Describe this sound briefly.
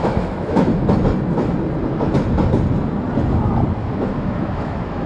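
Detroit People Mover train, an automated steel-wheeled linear-induction-motor car set, passing overhead on its elevated guideway.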